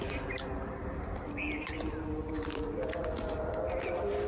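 A person bites into a crisp, unripe jujube (Indian plum) and chews it, giving a few sharp crunches. Faint steady tones carry on in the background.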